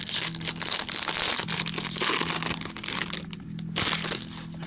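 Foil trading-card pack wrapper torn open and crinkled by hand, in irregular crackling bursts, the loudest a little after one second, at about two and a half seconds, and at about four seconds.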